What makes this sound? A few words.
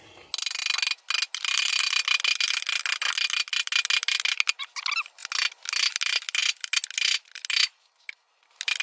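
mechanism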